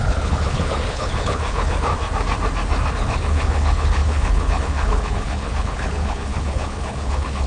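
Dog panting faintly.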